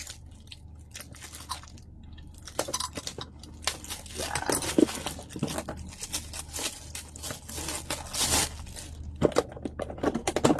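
Clear plastic bag crinkling and crackling as it is torn open and pulled off a cardboard box, in irregular bursts of handling noise.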